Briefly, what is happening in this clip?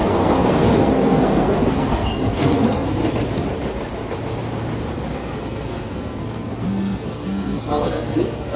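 Tobu 10000 series electric train running, with a steady low rumble and scattered clicks of wheels over rail joints.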